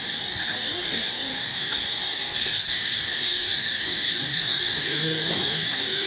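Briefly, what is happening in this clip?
Steady, high-pitched drone of an insect chorus in the trees.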